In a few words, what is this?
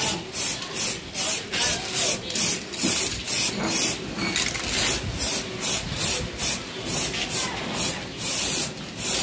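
spray paint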